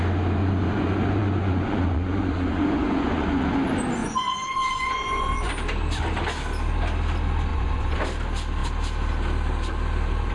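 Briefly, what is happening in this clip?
Condor Curbtender automated side-loader garbage truck at work. Its diesel engine runs with its pitch rising and falling as it revs.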